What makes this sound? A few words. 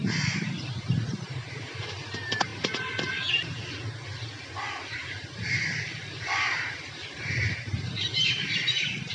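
crow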